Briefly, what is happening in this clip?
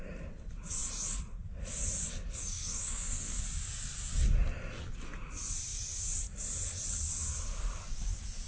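Aerosol spray-paint can hissing as white outline lines are sprayed.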